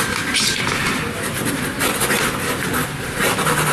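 Black pen sketching on drawing paper: a run of quick, faint, irregular scratching strokes.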